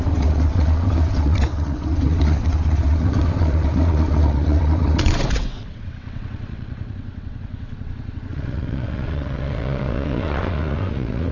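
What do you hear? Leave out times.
Motorcycle engine running and revving, heard from an on-bike rider camera with wind noise on the microphone.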